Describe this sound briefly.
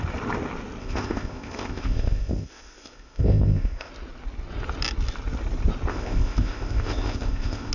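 Mountain bike riding fast down a rough dirt singletrack: tyres rolling over dirt, rocks and timber, with the bike rattling and knocking over bumps, under steady wind rumble on the handlebar camera's microphone.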